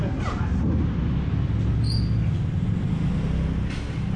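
Light truck's diesel engine idling steadily, with one sharp knock about a second in.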